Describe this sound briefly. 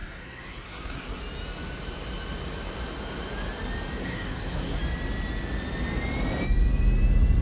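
An Airbus A320 airliner's twin jet engines spool up for takeoff.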